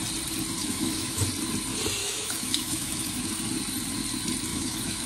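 Water running steadily from a tap into a sink, with a few faint knocks of things being handled in it.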